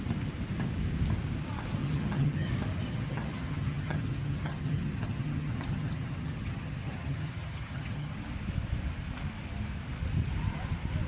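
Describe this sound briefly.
Steady heavy rain falling on a flooded street, with scattered sharp ticks of drops over a low rumble.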